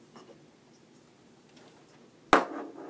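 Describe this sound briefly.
A few light clicks and knocks as a power cord is handled and pulled out of the back of an iMac.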